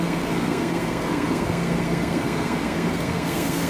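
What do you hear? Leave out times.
A Bombardier M7 electric multiple unit stands at the platform with a steady hum and a faint high whine from its on-board equipment.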